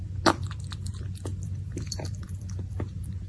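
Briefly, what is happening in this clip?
Kitten lapping water from a ceramic bowl: faint, irregular wet ticks of its tongue.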